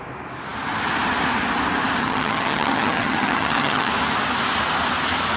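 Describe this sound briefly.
Steady rushing vehicle noise at a commuter rail platform.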